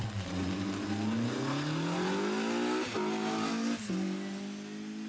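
Seat Ibiza rally car's engine revving hard as it accelerates up the course, climbing in pitch, with quick upshifts about three seconds and four seconds in.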